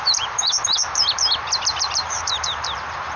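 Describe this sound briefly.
Male indigo bunting singing.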